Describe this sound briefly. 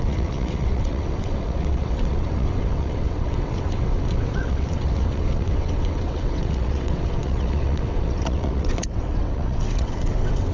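Steady low rumble of open-water background noise.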